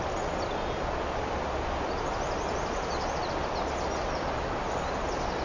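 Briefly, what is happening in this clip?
A river flowing with a steady rush of water, and small birds singing on and off over it in many short, high chirps and trills.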